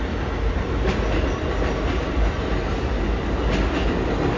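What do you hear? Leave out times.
New York City subway train running on the rails, its wheels clicking over rail joints with some squeal.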